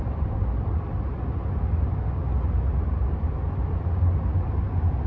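Steady low rumble of road and drivetrain noise heard inside the cab of a 2020 Ram 1500 Laramie pickup while it drives through a tunnel.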